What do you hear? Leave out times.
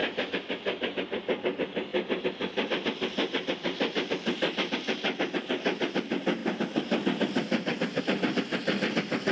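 Steam locomotive working hard with a train, its exhaust beats coming in a fast, regular rhythm that grows louder as it approaches.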